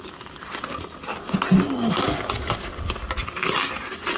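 Plastic utensil set and its retail packaging card being handled: crinkling and rustling with scattered light clicks and taps, the sharpest a little after two seconds in and near the end.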